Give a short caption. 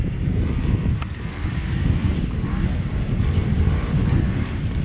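Snowmobile engine and track running as the sled is driven through a cone handling course, the engine note swelling and easing as it goes.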